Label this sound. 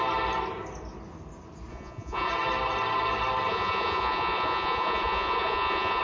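train horn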